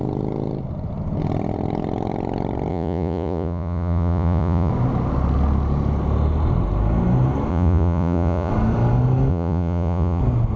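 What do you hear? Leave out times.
Car engine idling while stopped at a light.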